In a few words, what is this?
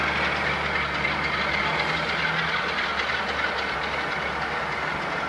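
diesel locomotive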